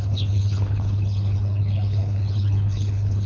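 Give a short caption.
House sparrows chirping over and over.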